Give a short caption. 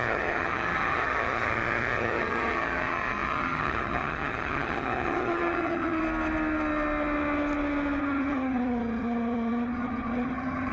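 Yamaha R6 inline-four engine at racing revs, heard from on board the bike, its pitch climbing as it accelerates and falling as it slows for corners, several times over.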